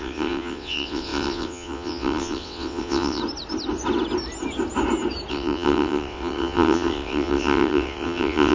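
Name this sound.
steam locomotive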